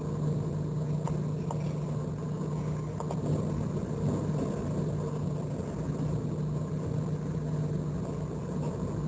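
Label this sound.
wind and rain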